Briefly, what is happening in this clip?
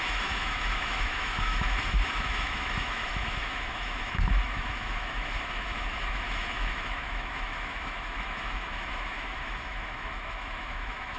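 Motorcycle riding along a gravel dirt road, heard from an on-board camera: wind rushing over the microphone over a steady low rumble.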